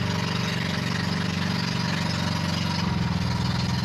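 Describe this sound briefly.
Motorboat engine running steadily under way.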